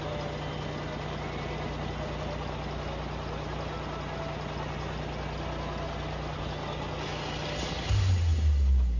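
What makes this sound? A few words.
truck engine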